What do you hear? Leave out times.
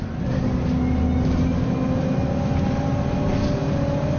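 Onboard a Scania L94UB bus under way: the engine runs steadily while the ZF Ecomat four-speed automatic gearbox whines loudly, its pitch rising slowly with road speed.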